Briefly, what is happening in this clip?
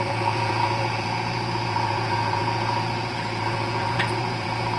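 JCB 3DX backhoe loader's diesel engine running steadily while the backhoe arm digs soil.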